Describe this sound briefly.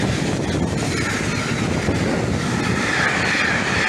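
A long freight train passing close by at speed. Its wagon wheels clatter steadily over the rail joints, with a high wheel squeal that comes and goes.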